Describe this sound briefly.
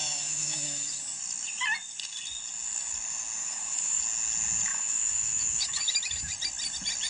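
Bush ambience: a steady high insect drone.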